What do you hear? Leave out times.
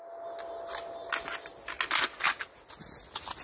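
Three shots from a suppressed AR-15-pattern carbine fitted with a YHM Turbo K suppressor: two in quick succession.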